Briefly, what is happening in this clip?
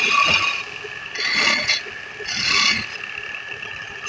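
Wood lathe spinning a wooden spindle with a steady whine.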